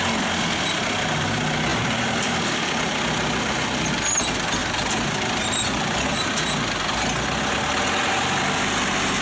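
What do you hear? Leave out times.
Kubota combine harvester's diesel engine running under load.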